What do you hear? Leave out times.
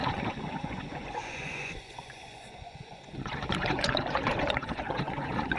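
Scuba diver breathing through a regulator underwater.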